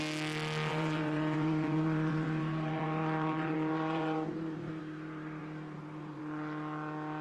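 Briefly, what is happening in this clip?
Fiat 127 race car's small four-cylinder engine revving hard at race pace.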